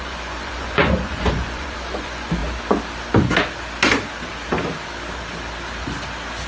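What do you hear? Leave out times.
Wooden knocks and clatters as cedar picket strips and a plywood jig board are handled and set down on a plywood workbench.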